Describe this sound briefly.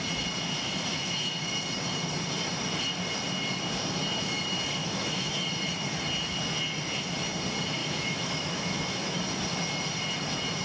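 F/A-18 Hornet's twin jet engines running on a carrier deck, a steady jet roar with a high turbine whine.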